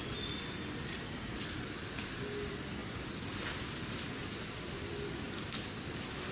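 Steady, high-pitched buzzing of an insect chorus, swelling in regular pulses about once or twice a second.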